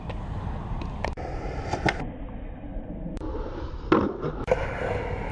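Skateboard wheels rolling on concrete with a steady low rumble, broken by a handful of sharp clacks of the board on the ground and a ledge; the loudest clack comes about three-quarters of the way through.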